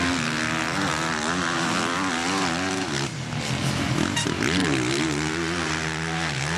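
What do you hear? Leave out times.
Motocross bikes racing on a sand track, engines revving hard and easing off again and again as riders go through corners and over jumps, the pitch rising and falling throughout.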